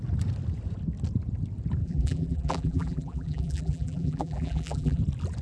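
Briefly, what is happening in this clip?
Wind buffeting the microphone over water lapping against the hull of a small outrigger fishing boat, an uneven low rumble, with scattered short clicks and splashes.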